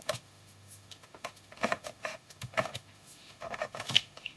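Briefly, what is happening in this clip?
Cardstock and paper being handled on a craft table as a piece is stuck on: irregular short rustles, taps and scrapes of paper pressed and smoothed down.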